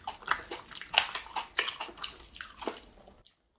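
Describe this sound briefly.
Close-up eating sounds of a person eating Chapagetti black bean instant noodles and spicy green onion kimchi: irregular chewing and biting with crunches and wet mouth sounds.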